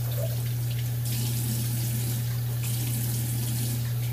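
Hot water running steadily from a bathroom faucet into the sink basin while a face is rinsed, with a steady low hum underneath.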